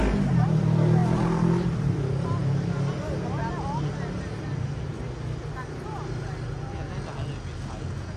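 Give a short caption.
A motor vehicle's engine passing close by.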